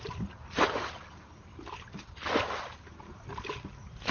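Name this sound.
water splash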